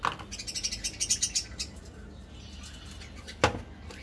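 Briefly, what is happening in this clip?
Hands crinkling and tearing plastic-foil candy wrappers in several short bursts, with a few sharp clicks and taps of plastic candy sticks and packets.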